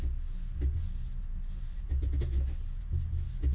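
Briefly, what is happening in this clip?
Cloth rubbed hard over a freshly laid laminate sheet to press it onto contact cement, a run of short scratchy rubbing strokes with light handling knocks, over a steady low hum.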